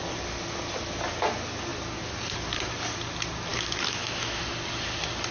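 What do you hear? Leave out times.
Plastic fish-shipping bags and a cardboard box being handled, making scattered light crinkles and clicks over a steady low hum.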